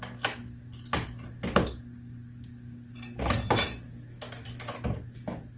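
Irregular metallic clicks and clacks from a Dillon 550C progressive reloading press being worked by hand, with bullets clinking as they are picked from a plastic tray. There are about a dozen sharp knocks, some in quick pairs, over a faint steady hum.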